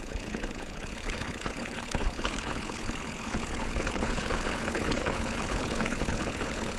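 Mountain bike rolling over a rough trail: steady tyre rumble with frequent small rattles and clicks from the bike, and wind buffeting the microphone.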